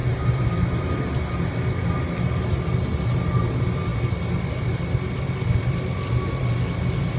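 Steady low background hum with a constant haze of noise, overlaid by a faint, steady high-pitched whine.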